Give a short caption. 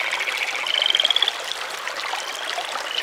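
Nature ambience of calling animals.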